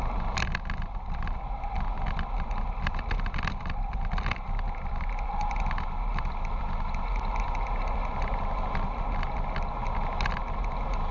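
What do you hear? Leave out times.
Wind noise buffeting the microphone of a camera on a bicycle coasting fast downhill, mixed with tyre hiss on asphalt and scattered light clicks and rattles.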